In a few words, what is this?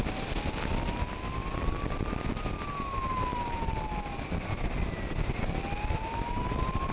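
siren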